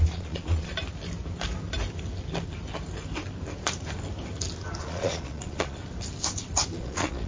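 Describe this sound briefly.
Close-miked eating sounds: chewing with many short, sharp crunches and clicks, irregular and continuous.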